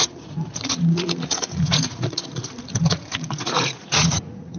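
Crinkling and rustling of a plastic instant-noodle wrapper and a foil seasoning sachet being handled: quick irregular crackles that stop about four seconds in.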